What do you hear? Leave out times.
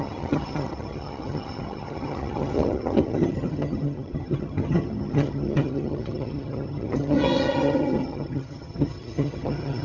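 Passenger train running on the track: a steady rumble with the wheels clicking and clacking over the rail joints.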